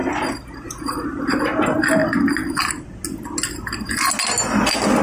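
Small metal hand tool clicking and scraping on the screws of a Skygo 125's round chrome engine side cover as they are unscrewed, with a run of sharper metallic clinks near the end.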